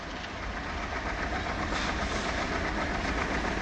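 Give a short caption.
An Indian Railways ALCo diesel locomotive blows its multi-tone horn.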